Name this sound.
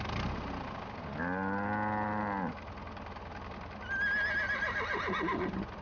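cow and horse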